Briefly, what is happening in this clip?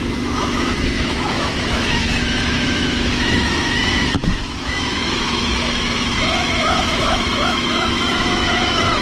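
RC car's motor and drivetrain whining steadily as it drives, the pitch stepping down a couple of times as the speed changes.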